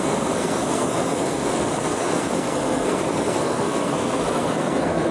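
Hot air balloon's propane burner firing in one long, steady blast that cuts off suddenly near the end.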